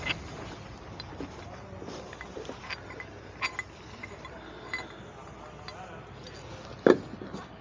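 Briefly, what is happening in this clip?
Metal shackle and tow strap being handled at a dock cleat.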